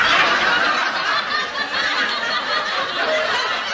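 Canned audience laughter, a laugh track of many people laughing together, slowly fading out.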